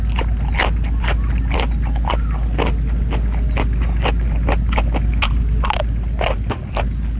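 Close-up crunching and chewing of a raw leafy green vegetable stalk, with a crisp crunch every half second to a second and one sharp, louder crunch about five and a half seconds in. A steady low rumble runs underneath.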